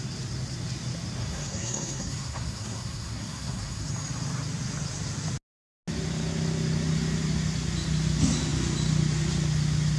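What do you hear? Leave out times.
A motor running steadily with a low, even hum under a constant high drone, with a few faint clicks.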